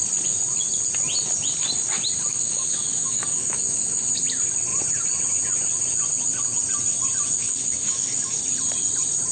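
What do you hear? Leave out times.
Steady, high-pitched chorus of insects trilling without a break, with a few faint bird chirps and small clicks over it.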